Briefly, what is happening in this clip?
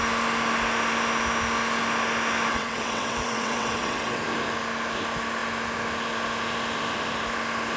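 Corded electric heat gun running steadily.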